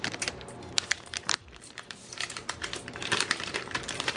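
Small plastic accessory bag crinkling in the hands as it is handled and opened, a run of irregular sharp crackles.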